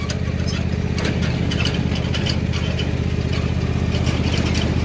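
Ride-on lawn mower's small engine running steadily at an even pitch while driving, with scattered irregular clicks over it.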